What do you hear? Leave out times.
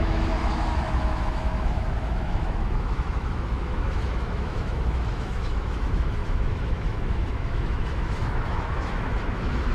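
CSX intermodal freight train of double-stacked container cars rolling across an overpass, a steady rumble with scattered light clicks, mixed with road traffic passing underneath.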